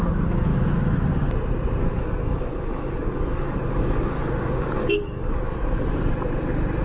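Suzuki V-Strom SX 250's single-cylinder engine running steadily as the bike rolls along at low speed, with a brief sharp sound about four and a half seconds in.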